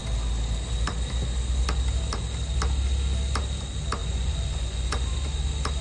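Piezo igniter of a gas canister camping stove clicking again and again, about a dozen sharp snaps roughly half a second apart, without the burner catching: this igniter has worked badly since it was bought. A steady low rumble runs underneath.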